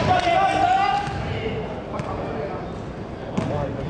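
Loud voices shouting for about the first second in a large, echoing sports hall, and a basketball bouncing on the court floor a few times, giving sharp thuds.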